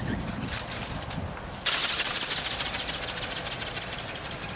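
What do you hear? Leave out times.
Electric ornithopter in flight: its brushless motor and gear train whir steadily as the wings flap.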